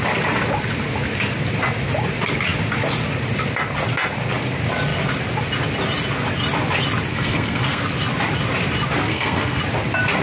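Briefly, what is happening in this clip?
Metal spoon stirring sugar and lime juice in a ceramic bowl, clinking sharply against the bowl now and then.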